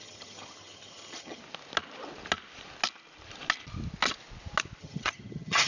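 Batoning: a wooden stick used as a baton strikes the spine of a knife to split a thin upright stick of wood, seven sharp knocks about half a second apart. Near the end comes a longer rasping noise.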